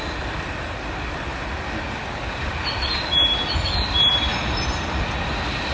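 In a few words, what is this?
freight train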